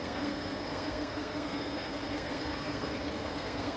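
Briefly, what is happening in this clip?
Small electric motor of a bead-turning spindle running steadily: a constant hum with a thin high whine above it.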